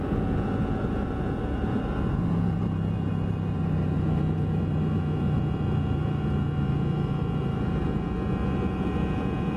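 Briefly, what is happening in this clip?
Airbus A320 jet engines at takeoff thrust, heard inside the cabin from a window seat over the wing: a steady engine roar layered with several high fan whines, through the takeoff roll and climb-out.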